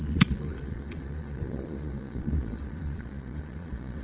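Insects chirring steadily at a high pitch. About half a second in comes one sharp slap of a volleyball being hit, with a fainter tap about a second in.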